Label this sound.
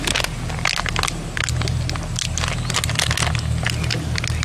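food handling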